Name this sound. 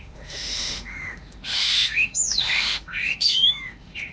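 crow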